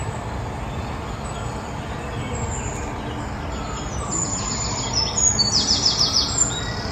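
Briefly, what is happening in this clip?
Low, steady murmur of a stadium crowd.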